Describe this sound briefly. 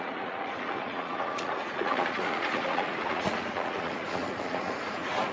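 Escalator running while being ridden: a steady mechanical rumble and rattle from the moving steps and drive, with scattered light clicks.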